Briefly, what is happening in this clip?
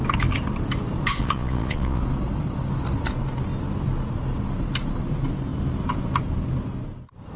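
Irregular plastic clicks and clacks of keycaps being pulled off and pressed down onto the TTC Speed Silver linear switches of an AKKO 3098S mechanical keyboard.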